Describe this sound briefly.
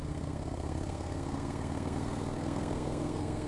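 Screaming Eagle 113 cubic-inch V-twin of a 2007 Harley-Davidson Road Glide running under way.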